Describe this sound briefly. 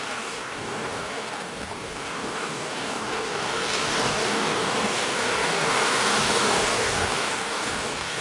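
Small ocean waves washing onto the shore.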